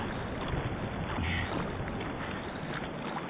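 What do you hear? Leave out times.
Kayak on a moving river: a steady wash of flowing water with scattered splashes from the paddle and current.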